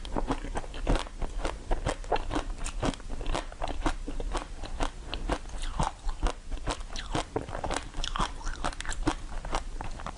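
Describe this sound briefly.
Close-up biting and chewing of crunchy ice with basil seeds frozen into it: a dense, continuous run of sharp cracks and crunches.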